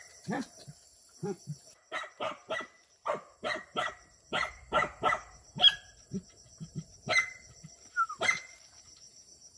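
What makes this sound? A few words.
dog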